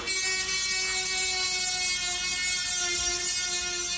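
Handheld rotary engraver with a small sharpening-stone bit running at speed, a steady high whine with several pitched tones, as it grinds the edge of a plastic plectrum. It comes up loud about a third of a second in.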